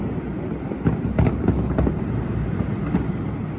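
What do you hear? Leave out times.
Fireworks display.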